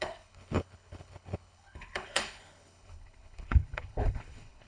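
Handling noise: a few sharp clicks and knocks with some rustling, the loudest a heavy thump about four seconds in, as recording gear is reached for and handled.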